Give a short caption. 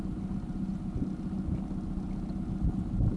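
A boat motor running steadily at trolling speed, a constant low drone. Wind buffets the microphone in short thumps now and then.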